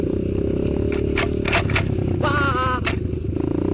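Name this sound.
motorcycle engine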